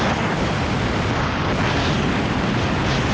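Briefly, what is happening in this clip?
2014 Yamaha FZ-09's three-cylinder engine running under way, with wind rushing over the microphone.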